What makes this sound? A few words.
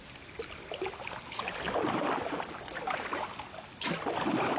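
kayak paddle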